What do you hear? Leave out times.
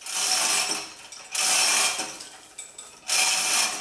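Hand-operated chain hoist being worked.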